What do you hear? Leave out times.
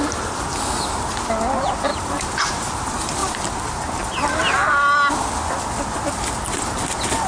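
A flock of backyard chickens clucking steadily while feeding.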